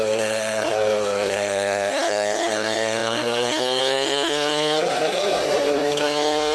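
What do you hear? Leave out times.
Onboard sound of a racing kart's two-stroke engine at full race pace, its pitch falling as revs drop into corners and climbing again on the straights, several times over.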